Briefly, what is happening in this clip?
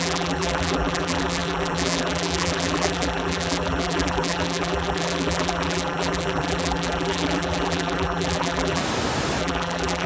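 River water rushing over a series of low stepped weirs and cascades: a steady, even rush that does not change.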